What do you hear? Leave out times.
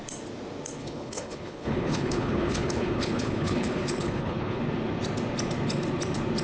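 Curved steel grooming shears snipping a Pomeranian's face fur in quick runs of clicks over a steady background hum.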